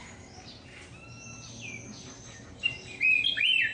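A caged red-whiskered bulbul singing: a few soft chirps, then a loud, short warbling phrase of falling whistled notes near the end.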